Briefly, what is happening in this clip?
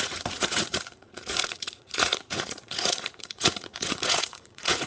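Clear plastic bag crinkling as the soft foam eclair squishy inside it is squeezed and turned in the hands, in quick irregular rustles.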